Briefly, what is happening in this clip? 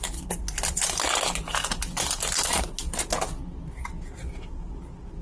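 Foil Pokémon booster pack wrappers torn open and crinkled, and trading cards handled and flicked through. Scattered sharp clicks.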